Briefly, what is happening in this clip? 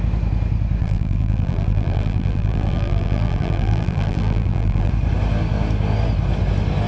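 ATV engine running under off-road riding.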